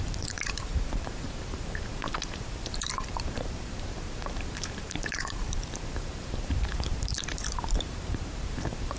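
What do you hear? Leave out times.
Close-miked wet mouth sounds of a hard-candy lollipop being sucked and licked: irregular sticky smacks and clicks of lips and tongue on the candy.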